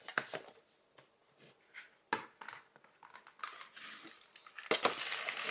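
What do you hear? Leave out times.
Gourds being handled and set into a large wooden bowl: irregular knocks, clatters and rustling.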